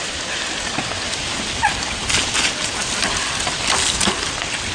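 Mountain bikes riding past on a dirt trail: tyre noise over the ground with scattered sharp clicks and rattles, most of them in the second half. A short sharp chirp about two seconds in is the loudest.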